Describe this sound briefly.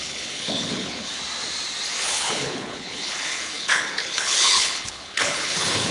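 Scaled model car's electric drive motor whining as the car drifts on a parquet floor under automatic control.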